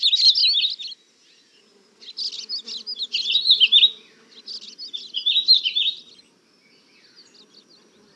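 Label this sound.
bird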